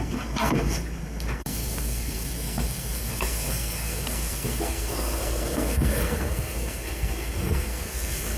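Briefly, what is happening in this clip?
Husky in labour stirring on torn cardboard bedding in a wire crate.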